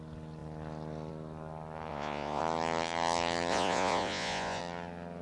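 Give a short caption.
Radial engine and propeller of a Grumman Ag-Cat aerobatic biplane running at power.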